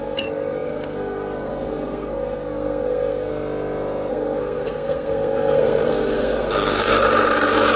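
Bench grinder motor running with a steady hum while the wheel spins free. About two-thirds of the way in, the steel file is pressed back against the wheel and loud grinding starts, as the file's teeth and edges are ground off.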